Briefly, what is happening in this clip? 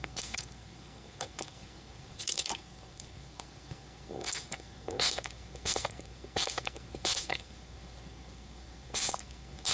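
Small plastic pump spray bottle filled with water, sprayed in a string of short hisses, often two in quick succession, onto kitchen paper.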